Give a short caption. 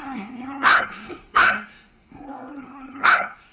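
Dog barking angrily: three sharp, loud barks, with a sustained growl held between them.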